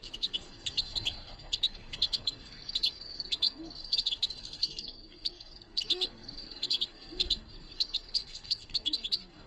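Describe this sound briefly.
European goldfinch singing: long runs of fast, twittering high notes and trills, broken by a few brief pauses.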